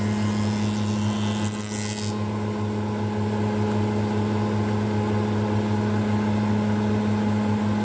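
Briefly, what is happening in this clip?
Spindle moulder running with a steady hum while its cutter machines a strip of red deal into a moulded handle profile.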